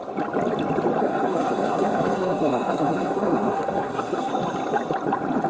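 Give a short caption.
Scuba diver breathing underwater through a regulator: hissing inhalations at irregular intervals over a steady bubbling rush of water against the camera.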